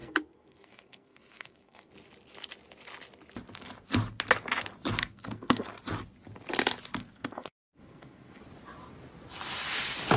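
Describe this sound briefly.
Slime being pressed and squished, with no speech.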